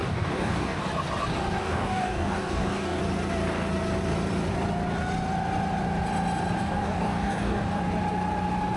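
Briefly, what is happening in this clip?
Onboard sound of a racing kart's engine running hard around the track, its pitch rising and falling with the corners.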